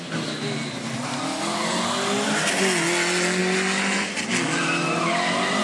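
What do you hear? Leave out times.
Rally car engine under hard acceleration, its revs climbing and dropping back several times as it shifts gear or lifts off the throttle.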